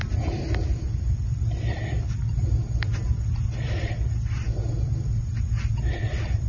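Steady high-pitched insect chorus of summer crickets, with faint soft rustles and a few light clicks.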